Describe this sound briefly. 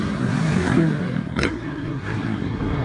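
Motocross dirt bike engines revving up and down as the bikes ride past close by, pitch rising and falling with each burst of throttle. A few sharp clicks.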